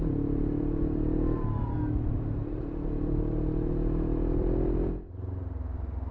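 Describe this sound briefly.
Suzuki GS500E motorcycle's parallel-twin engine under way, its pitch climbing with revs and dropping at each gear change.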